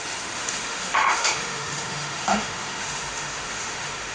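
Beaten egg sizzling steadily in hot oil in a frying pan, with a metal spoon knocking or scraping against the pan twice, about a second in and again at two and a half seconds.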